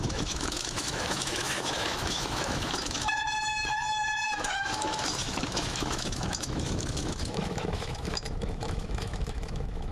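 Mountain bike descending rough, rooty singletrack: loud wind buffeting on the microphone and the bike rattling over the trail, with a brake squealing in one steady high tone for about a second and a half near the middle. The noise drops away suddenly near the end.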